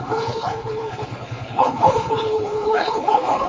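A dog howling in two long, drawn-out calls, the second beginning about one and a half seconds in.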